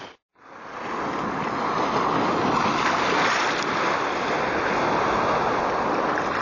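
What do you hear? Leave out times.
Small waves washing in shallow sea water at the surf line, with wind on the microphone.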